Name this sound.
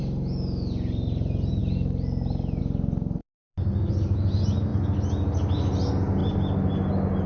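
helicopter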